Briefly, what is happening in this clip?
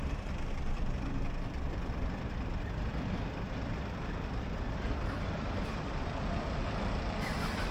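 Steady tyre and wind noise of a car travelling at expressway speed.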